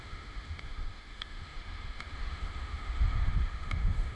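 Riding noise from a Honda Supra GTR 150 motorcycle under way: a deep, steady wind rumble on the microphone over the running engine, with a few sharp ticks.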